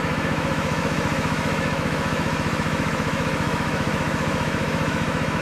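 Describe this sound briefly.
A small engine running steadily at an even speed, with no change in pitch or level.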